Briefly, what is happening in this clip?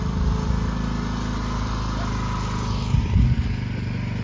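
Small engine of a walk-behind shed mover running steadily as it tows a portable building across grass.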